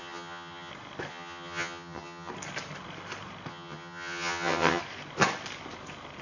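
A cardboard shipping box being opened with a knife: scattered light taps and scratches on the cardboard, a short scraping rasp about four and a half seconds in as the blade works at the packing tape, and a sharp click just after.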